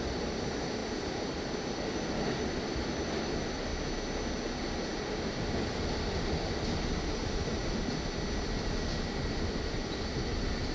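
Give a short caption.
R44 subway car running at speed, heard from inside the car.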